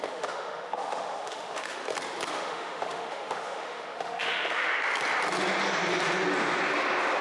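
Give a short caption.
Plastic sport stacking cups rapidly stacked up and down on a mat during a doubles cycle, a quick run of light clicks and taps.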